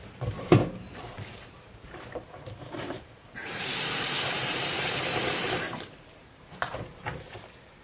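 Kitchen faucet running into a bowl in a stainless steel sink for about two seconds, turned on a few seconds in and shut off, with a steady hiss of water. A few faint knocks come before it.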